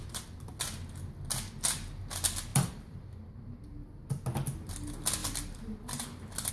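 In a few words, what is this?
Rubik's cube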